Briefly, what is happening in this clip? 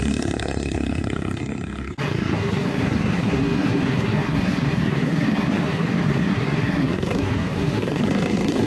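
Crosskart's Predator 459 single-cylinder engine running hard under load through a lap, its revs rising and falling.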